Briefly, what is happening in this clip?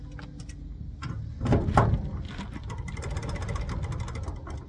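Key blank gripped in locking pliers being worked in a garage door lock cylinder for key impressioning.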